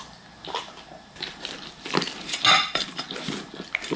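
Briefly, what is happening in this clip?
A Doberman eating a soft iced dog birthday cake: a steady run of short wet licks, chomps and mouth smacks.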